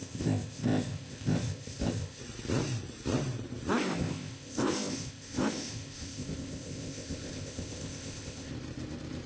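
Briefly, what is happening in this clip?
Small youth ATV engines.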